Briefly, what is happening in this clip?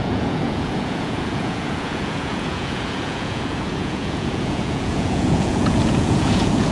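Surf washing onto a sandy beach, with wind buffeting the microphone.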